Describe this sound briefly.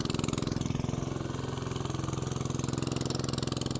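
Kubota RT140 single-cylinder diesel engine of a homemade cage-wheeled riding tractor running under load through mud. Its note and loudness shift a few times.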